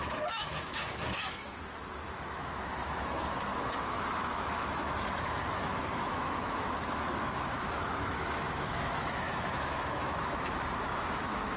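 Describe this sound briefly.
Steady road traffic passing close by, mostly tyre noise.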